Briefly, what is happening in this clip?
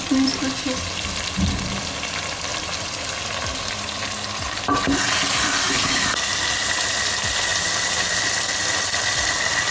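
Chicken pieces frying in masala in a steel pot as yogurt is spooned in and fried with them.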